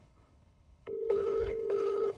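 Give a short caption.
Telephone ringing tone from a phone on speakerphone while an outgoing call connects.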